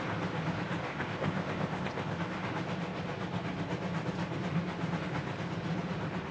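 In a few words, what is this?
steam locomotive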